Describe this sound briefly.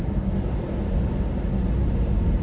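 Steady low road and tyre rumble inside the cabin of a Nissan Leaf electric car driving through a highway tunnel, with no engine note.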